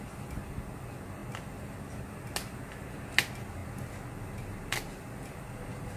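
Stitches being unpicked from a jacket seam by hand: four small sharp clicks of thread snapping, the loudest about halfway through, over a low steady hum.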